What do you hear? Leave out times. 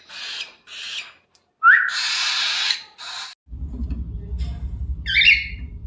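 Cockatiel chicks calling.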